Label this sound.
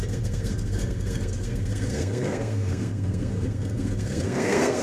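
car engine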